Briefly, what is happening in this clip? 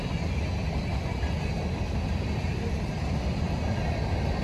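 Freight train of covered hopper cars rolling past at close range: a steady, loud rumble of steel wheels on the rails.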